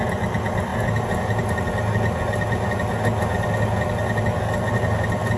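KitchenAid Artisan stand mixer running steadily, its beater mixing eggs into creamed butter and sugar in the steel bowl. The motor gives an even hum with a constant high whine over it.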